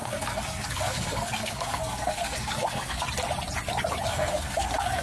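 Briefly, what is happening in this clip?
Swimming pool water trickling and splashing steadily, a continuous patter of small splashes.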